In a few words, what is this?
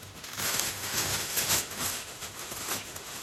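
tissue paper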